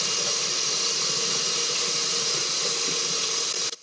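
Kitchen tap running onto plantain leaves in a metal colander while they are rinsed by hand: a loud, steady rushing hiss with a faint high whine through it, cutting off abruptly near the end.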